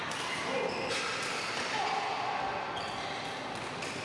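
Busy badminton hall: several sharp racket strikes on shuttlecocks from the surrounding courts, over a steady background of distant voices.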